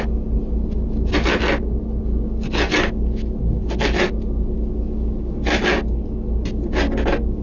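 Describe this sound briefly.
Kitchen knife slicing hot dogs into rounds on a plastic cutting board.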